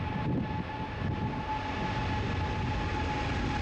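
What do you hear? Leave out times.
Jet airliner's engines spooling up.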